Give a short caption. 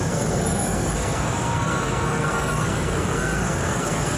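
Model passenger train running past on the layout track, a steady rumble of wheels on rails mixed with the hum of a large hall.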